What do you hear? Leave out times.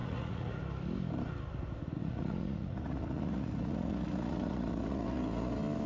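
Dirt bike engine being ridden around a track, revving up and easing off over and over, its pitch climbing and dropping with each twist of the throttle and change of gear.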